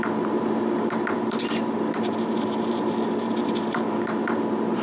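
Small tactile push buttons clicked one press at a time, about a dozen sharp clicks at irregular spacing in bursts, over a faint steady hum.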